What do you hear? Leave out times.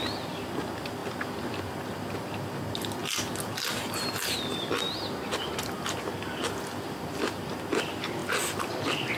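A person eating close to the microphone.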